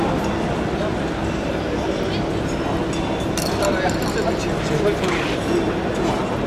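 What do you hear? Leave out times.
Crowd ambience: scattered voices of people talking and moving about, over a steady hum.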